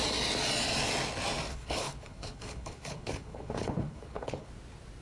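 Paper trimmer's cutter head drawn along its rail, slicing through cardstock with a steady scraping hiss for about a second and a half. A few small clicks and rubs of the cutter and paper follow.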